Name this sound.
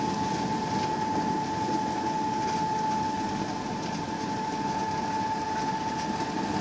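conveyor belt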